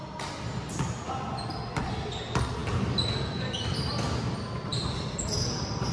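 Basketball bouncing on a hardwood gym floor in irregular thuds, with short high-pitched sneaker squeaks in between.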